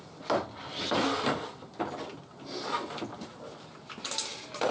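Hand tools and wooden pieces being handled on a plywood workbench: a sharp knock about half a second in, light clinks and rustling, then a few quick clicks and a knock near the end.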